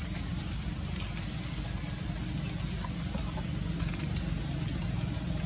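Outdoor ambience: a steady low rumble, with small birds giving repeated short, high chirps throughout.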